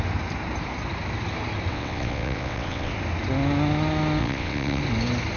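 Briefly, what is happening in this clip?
Large diesel bus engine idling with a steady low hum.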